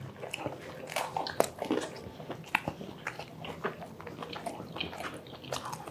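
Close-miked eating sounds: chewing a mouthful of pizza topped with fried chicken wing, with irregular wet mouth clicks and lip smacks several times a second.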